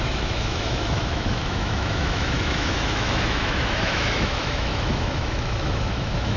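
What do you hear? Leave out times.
Steady road and traffic noise heard from a vehicle moving along a road, a low rumble throughout.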